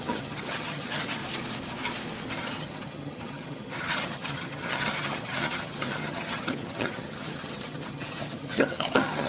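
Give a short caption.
Paper shop towels rustling as gloved hands handle them.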